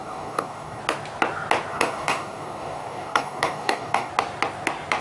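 Wood carving: a tool struck into a piece of wood in sharp taps. There are five spaced strokes, then a quicker run at about four a second, as the wood is cut against the grain.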